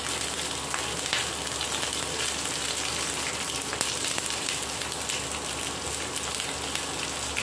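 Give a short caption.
Chopped garlic and ginger sizzling in hot oil in a nonstick frying pan.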